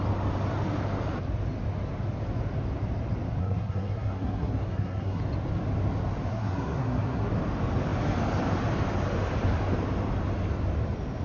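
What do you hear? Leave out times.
Steady low drone of a passing container ship's engine, under a rushing haze of wind and water.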